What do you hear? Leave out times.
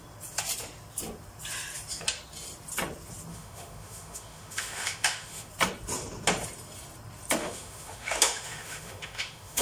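Irregular soft knocks and clatter as pieces of boiled mutton are handled and set one by one into a large stainless-steel pot of layered rice and vegetables, with the metal roasting tray knocking now and then.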